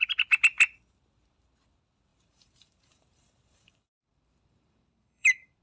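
Yellow-vented bulbul calling: a quick burst of about six sharp, chattering notes right at the start, then a single short note about five seconds later.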